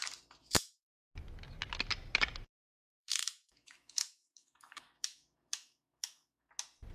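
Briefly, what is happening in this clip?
Nikomat FTN 35 mm film SLR being worked by hand: a string of sharp mechanical clicks, snaps and short ratchets from its controls, lens mount and aperture ring.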